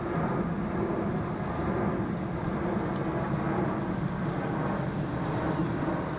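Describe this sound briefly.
Small cabin cruiser's engine running steadily as the boat manoeuvres, with a slow rise and fall in level.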